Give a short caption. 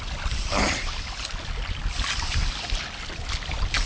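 Wind buffeting the microphone in a steady low rumble, with small waves splashing and slapping against the hull of an outrigger boat.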